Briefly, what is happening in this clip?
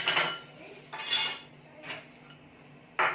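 Porcelain bowls from a china set clinking and clattering as they are picked up and set down on a counter: about five separate bursts of clinks.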